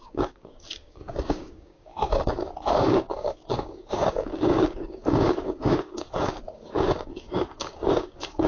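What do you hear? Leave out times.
Crunching and chewing of frozen, frost-coated balls bitten off wooden skewers: a dense run of crisp crunches, with a couple of brief pauses.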